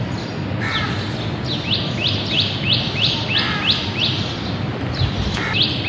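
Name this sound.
rooster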